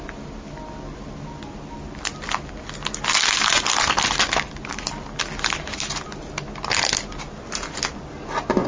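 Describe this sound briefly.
Crinkling and rustling of thin polypropylene.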